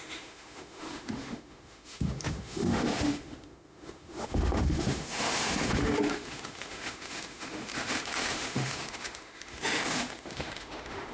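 Clear plastic packaging bags crinkling and rustling as hands handle bagged accessories and wiring from a cardboard box. The rustling comes in irregular bursts, loudest a little before the middle, with another burst near the end.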